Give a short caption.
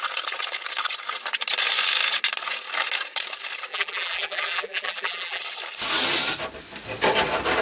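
Stiff hand brush scrubbing old steel files in a shallow tray of liquid, in quick back-and-forth strokes.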